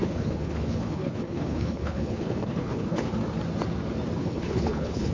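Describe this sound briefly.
Jet engines of a U.S. Air Force C-17 Globemaster III, four turbofans, running as the aircraft taxis: a steady low rumble with a hum.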